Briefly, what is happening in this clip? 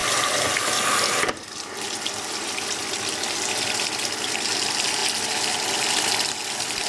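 Haier top-load washing machine filling, water pouring from the detergent dispenser down the tub wall into the drum in a steady rushing splash.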